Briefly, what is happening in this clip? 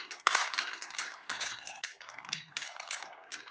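Many small marbles rolling and clattering down a plastic marble-run track, a continuous patter of clicks as they spin through a funnel and bounce along curved and wavy channel pieces.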